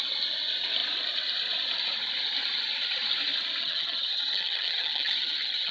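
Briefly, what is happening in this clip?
Small stream splashing and trickling steadily down a low cascade over rocks.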